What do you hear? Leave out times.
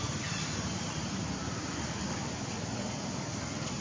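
Steady low outdoor background rumble with no distinct event in it.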